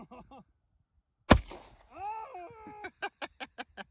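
A single 9 mm pistol shot about one and a half seconds in, a sharp crack with a short ringing tail.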